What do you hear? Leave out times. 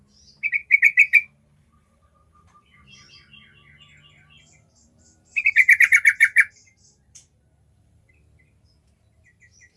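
Yellow-vented bulbul calling.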